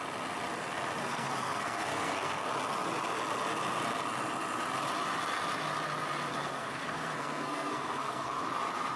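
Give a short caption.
Tri-ang model train running past on the layout track: a steady electric-motor whine with wheel rumble and rattle.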